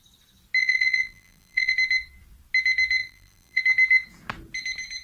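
Smartphone alarm beeping: quick bursts of about four beeps, one burst a second, five bursts in all. About four seconds in, a tap on the handset is heard, and the alarm stops after one more, fainter burst.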